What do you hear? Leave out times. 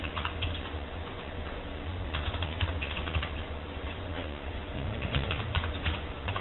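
Typing on a computer keyboard.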